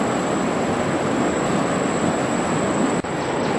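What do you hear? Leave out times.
Steady rushing of a flowing stream.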